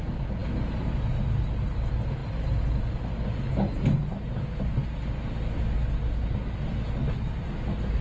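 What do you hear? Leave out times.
Scania P380 dump truck on the move: a steady low diesel rumble mixed with road and rattle noise, with a few brief knocks.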